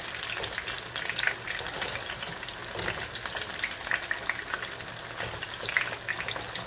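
Breaded chicken Kiev shallow-frying in hot oil in a pan: a steady sizzle with scattered crackles and pops.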